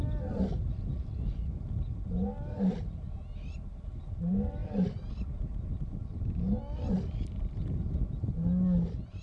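Lioness roaring: a series of five short calls about two seconds apart, each in two parts. She is calling to other members of her pride.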